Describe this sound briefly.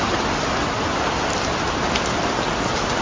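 Steady rain falling on a surface: an even hiss with many scattered drops ticking through it.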